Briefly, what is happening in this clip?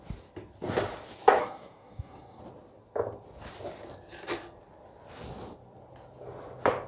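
A string of sharp kitchen knocks and clatters, about six, from utensils and containers being handled beside the stove.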